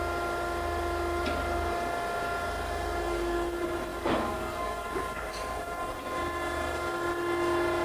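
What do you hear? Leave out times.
Okamoto ACC-1224-DX hydraulic surface grinder running its automatic surface-grinding cycle, the table traversing back and forth with the cross-feed stepping and the wheel downfeeding.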